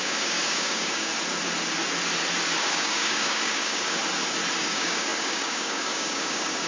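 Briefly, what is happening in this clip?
CNC plasma cutter cutting steel plate: a steady, loud hiss from the torch, with faint steady tones running through it.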